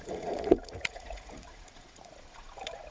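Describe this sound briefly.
Muffled underwater sloshing and gurgling heard through a camera's waterproof housing, with a few sharp clicks.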